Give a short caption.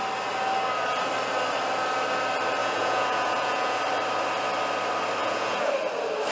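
Tatra 815 8x8 trial truck's diesel engine working hard as it crawls through deep mud.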